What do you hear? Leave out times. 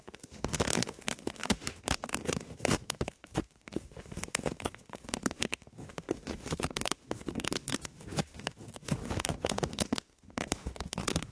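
Clear plastic bags crinkled and rustled directly on the microphones.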